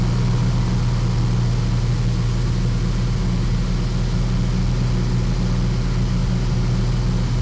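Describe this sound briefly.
Piper Saratoga's six-cylinder piston engine and propeller droning steadily at cruise power, heard from inside the cockpit.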